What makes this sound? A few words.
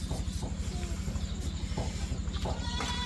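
animal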